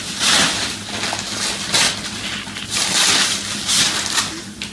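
Gift wrapping paper rustling and crinkling in several short swishes as presents are unwrapped and handled.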